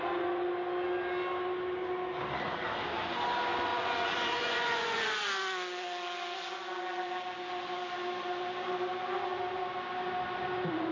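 Porsche 991.2 RSR race car's mid-mounted 4.0-litre flat-six on open exhaust, very loud and held at steady high revs as the car comes by. Its pitch drops as it passes about five and a half seconds in, then holds steady as it goes away, with a small step down in pitch near the end.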